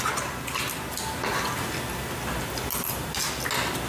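Metal spoon and chopsticks clinking against bowls while eating, a scattering of light clicks every half second or so over a steady background.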